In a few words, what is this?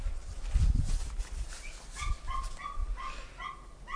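dog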